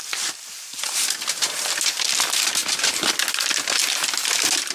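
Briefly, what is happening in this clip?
Plastic bags and tarp sheeting rustling and crinkling in irregular bursts as stored things are handled and shifted.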